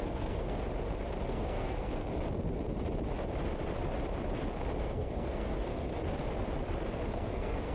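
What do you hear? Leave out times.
Loud, steady rush of freefall wind buffeting a skydiver's camera microphone, strongest in the low range with no let-up.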